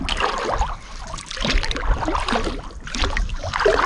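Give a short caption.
Water sloshing and splashing irregularly around a sea kayak on the lake, with scattered sharp splashes.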